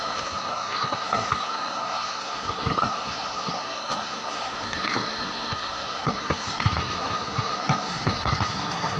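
Electric drill running steadily, grinding down the pole piece in a loudspeaker's magnet gap to clear the remains of a burnt-out voice coil, with a constant whine and scattered scraping clicks that come more often in the second half.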